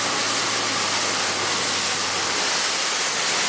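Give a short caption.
Wind rushing over the microphone together with the wash of sea water around a boat.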